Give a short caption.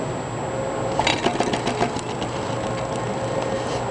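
Camera handled and set down on a wooden tabletop.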